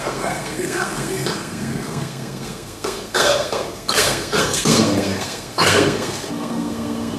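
A man's wordless voice sounds made while signing: a low hum, then about four short, breathy bursts in the middle, then a low hum again.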